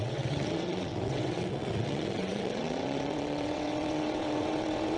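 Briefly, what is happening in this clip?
Demolition derby car's engine, heard from inside the car, revving hard. Its pitch climbs and drops sharply again and again as the throttle is opened and shut.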